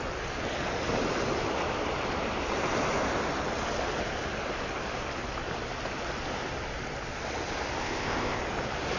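Shallow surf washing up over the sand in a steady wash of small waves.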